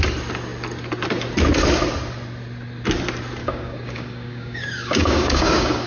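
A glass-paned French patio door worked by its knob: latch clicks and the door knocking shut, about one and a half seconds in and twice close together around five and a half seconds in, over a steady low hum.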